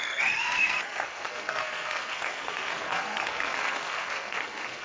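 Audience applauding, a dense crowd of claps, with a few rising shouts of cheering over it about half a second in.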